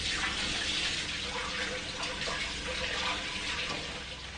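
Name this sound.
water tap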